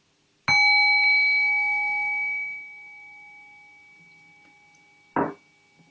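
A meditation bell struck once about half a second in, ringing with a clear, steady tone that fades away over about three seconds. A short knock near the end.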